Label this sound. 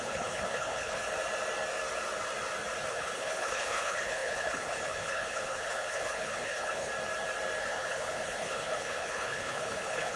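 hair dryer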